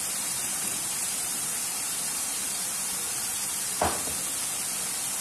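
Batter-coated raw peanuts deep-frying in hot oil in a kadai, a steady sizzling hiss, with a single short click about four seconds in.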